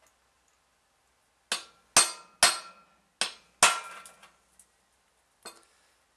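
A hammer strikes a steel punch five times in quick succession, each a sharp metallic clink with a short ring, then gives one lighter tap near the end. The blows drive the ground-down rivets out of a chainsaw chain link.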